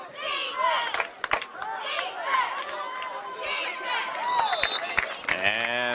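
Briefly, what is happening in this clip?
Football stadium crowd, many voices calling and shouting over one another between plays.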